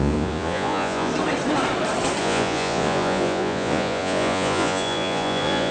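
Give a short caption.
Steady cabin drone of a Boeing 787 airliner in flight, low and even.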